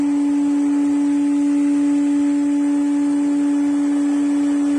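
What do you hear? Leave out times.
Handheld electric blower running steadily: a strong, even motor hum over rushing air.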